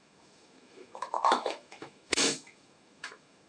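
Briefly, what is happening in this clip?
Aerosol can of shaving foam hissing in four short bursts as foam is sprayed out.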